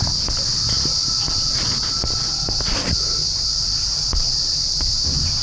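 Light, irregular taps and clicks of fingertips on a phone touchscreen over a steady, high-pitched background hiss.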